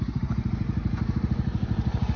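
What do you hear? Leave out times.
Yezdi Adventure motorcycle's single-cylinder engine running steadily while riding a rough off-road track.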